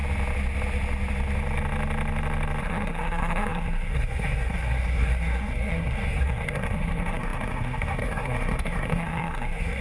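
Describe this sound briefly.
Kolb ultralight aircraft's engine and propeller running steadily in flight, mixed with heavy wind rush on the microphone. The engine note rises and falls gently.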